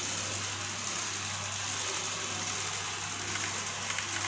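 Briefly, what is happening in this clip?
N-gauge electric model trains running on the track.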